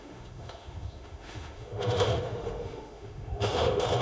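Two short bursts of arc welding crackle, each well under a second long, as the straightened steel frame horn is tack-welded back in place.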